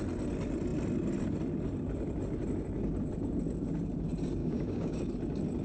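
Gravity-driven luge cart rolling down an asphalt track, its wheels giving a steady low rumble.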